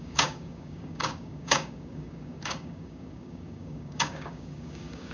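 Five sharp, irregularly spaced clicks from the mechanism of an Oliver typewriter during a ribbon vibrator adjustment, over a faint low hum.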